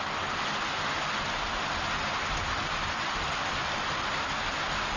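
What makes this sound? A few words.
river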